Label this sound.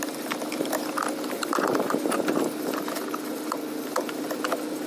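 hand tools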